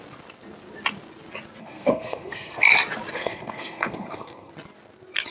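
A man chewing and mixing rice and smoked pork by hand on a wooden plate: scattered soft, wet clicks, one sharper click about two and a half seconds in, and a denser burst of mouth noise near the end as he takes another handful into his mouth.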